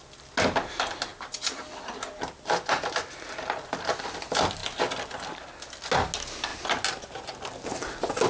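N-scale model railroad track being cut and pulled up from the layout by hand: irregular sharp clicks and snaps, with about five louder ones spread through.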